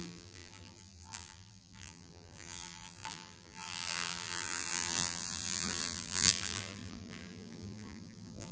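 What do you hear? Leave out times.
Masking tape being peeled off a freshly painted motorcycle fuel tank to uncover the airbrushed pattern.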